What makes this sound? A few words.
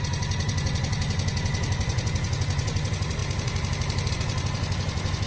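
motorcycle engine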